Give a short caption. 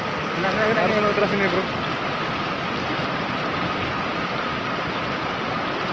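River water rushing steadily over rocky rapids.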